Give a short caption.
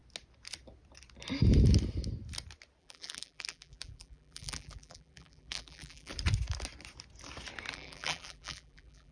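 Crinkling and crackling of a folded metallic-foil paper model as fingers pinch and shape it, in short irregular crackles.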